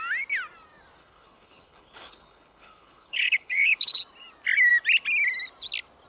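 A songbird singing: a phrase of sliding notes at the start, then a quiet gap, then a run of quick chirps and warbling notes from about three to five and a half seconds in.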